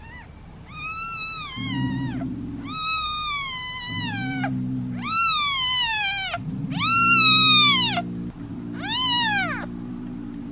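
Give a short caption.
Newborn kitten mewing: a string of about eight high, thin cries, each sliding down in pitch.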